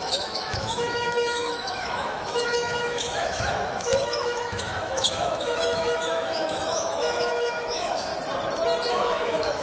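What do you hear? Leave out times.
Basketball dribbled on a hardwood court in a large hall, the bounces over shouting players and crowd noise.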